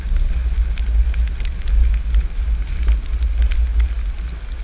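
Wind rumbling on a ski camera's microphone while skiing downhill, with scattered crackling ticks from the skis running over hard-packed snow.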